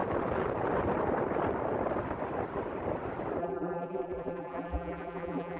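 Wind and road noise rushing in through an open car window while driving: a steady rush that eases slightly toward the end.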